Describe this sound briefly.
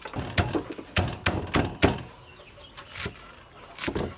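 A cleaver chopping water spinach on a thick wooden chopping block, in quick clusters of sharp knocks.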